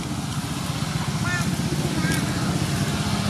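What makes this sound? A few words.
vehicle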